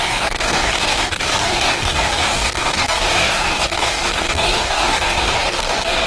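Benelli TNT 600i's inline-four engine held at high revs at high speed, a steady high note almost buried under loud wind rush buffeting the microphone. The engine note drops out near the end.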